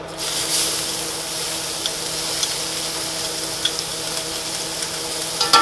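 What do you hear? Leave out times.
Chopped shallots frying in hot rendered duck fat in a skillet.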